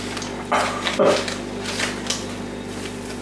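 Crumpled newspaper and plastic packing rustling and crackling as it is handled and lifted out of a cardboard box. Two short, sharp crackles come about half a second in and half a second later, then a few fainter rustles.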